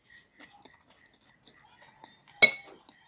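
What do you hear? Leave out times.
Metal cutlery clinking and scraping against a ceramic plate while eating noodles, with soft chewing.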